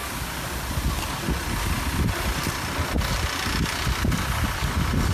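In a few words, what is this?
footsteps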